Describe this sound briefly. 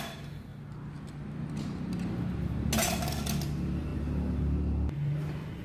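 Metal clutch parts of a Hero Splendor Plus engine clinking as they are handled and fitted by hand.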